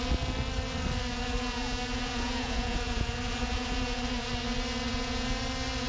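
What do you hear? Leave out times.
Walkera Tali H500 hexacopter's electric motors and propellers running in flight, a steady whine of several tones over a low rumble of prop wash buffeting the on-board microphone.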